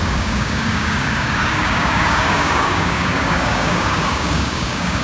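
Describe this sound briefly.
Road traffic: cars driving past on the bridge roadway one after another, each passing as a swell of tyre and engine noise, over a steady low hum.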